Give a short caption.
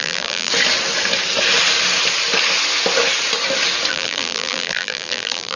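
Crabs frying and sizzling in a hot wok as they are stirred, with sharp clicks and scrapes of a utensil against the metal.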